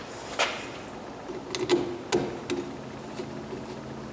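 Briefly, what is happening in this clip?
A few faint scattered clicks and taps of a screwdriver's metal tip being fitted against a screw and handled.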